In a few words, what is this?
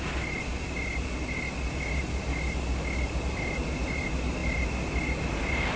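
cricket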